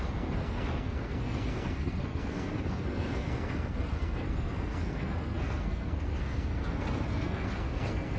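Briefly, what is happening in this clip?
Freight train's wagons rolling past close by: a steady loud rumble of steel wheels on the rails, broken by frequent sharp clicks as the wheels pass over the track.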